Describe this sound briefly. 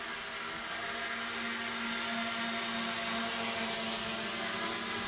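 Propellers of small DJI Mini quadcopter drones hovering, a steady hum of several held tones.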